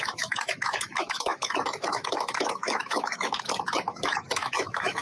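A small group of people applauding, many hands clapping in quick, uneven claps.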